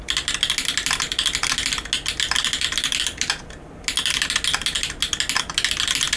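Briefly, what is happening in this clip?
Typing on a custom mechanical keyboard (TGR Alice case with copper plate, lubed Everglide Dark Jade Black switches, GMK Olivia keycaps): fast runs of key presses broken by short pauses.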